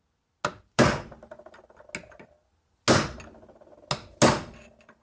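Hammer striking a punch against the pinion nut of a Toyota 8-inch differential, staking the nut's collar so it can't back off. There are five sharp metal-on-metal blows, each with a short ring after it, the last two close together.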